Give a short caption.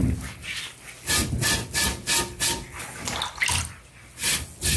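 Wet sponge rubbing and wiping black glaze over the surface of a tall clay vase, in two longer stretches of scraping strokes. In between comes a run of short wet dabs and squelches as the sponge is worked in a bowl of liquid glaze.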